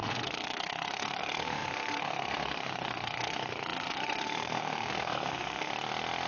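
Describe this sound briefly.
Quad engine idling.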